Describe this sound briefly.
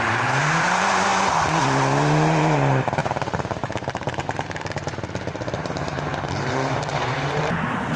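Mitsubishi Lancer Evolution rally car's turbocharged four-cylinder engine revving up hard through the gears as it drives past.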